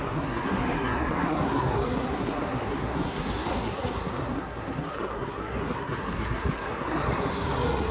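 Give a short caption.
Steady din of road traffic passing close by, mixed with wind buffeting the phone's microphone.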